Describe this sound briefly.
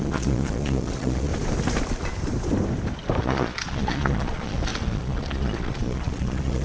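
Wind buffeting the microphone of a helmet-mounted GoPro on a downhill mountain-bike ride, a loud steady rumble. Tyres roll over the dirt trail under it.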